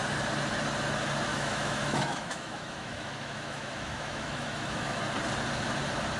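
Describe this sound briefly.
Tractor engine running steadily behind a hitched vacuum slurry tanker, with a few sharp knocks.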